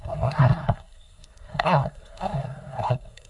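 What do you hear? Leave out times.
Choppy sea water splashing and slapping against a camera at the surface, with several loud surges.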